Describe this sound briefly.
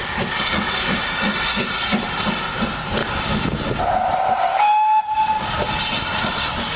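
GWR steam locomotive hauling coaches away, its exhaust beating steadily.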